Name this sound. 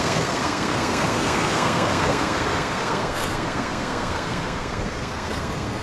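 ocean waves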